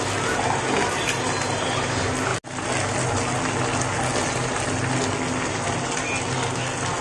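Steady simmering hiss of a pork menudo stew, meat and vegetables in tomato sauce cooking in a wide aluminium wok on the stove. The sound breaks off for an instant twice.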